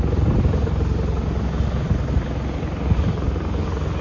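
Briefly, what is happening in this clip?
Rescue helicopter hovering while hoisting a person on its winch cable.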